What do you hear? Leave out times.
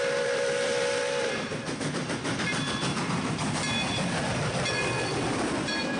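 Steam locomotive whistle blowing the grade-crossing signal.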